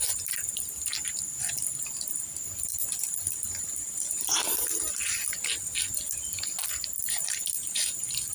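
Wood and charcoal embers crackling, with sharp irregular pops and clicks, over a steady high-pitched hiss.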